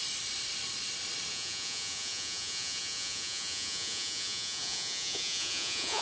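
Steady hiss of hot water spraying continuously under pressure from a carpet-cleaning wand into a plastic bucket, with a few faint ticks near the end.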